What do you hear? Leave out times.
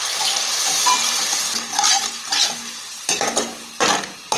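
Onions, whole spices and ginger-garlic paste frying in hot oil in a metal karahi.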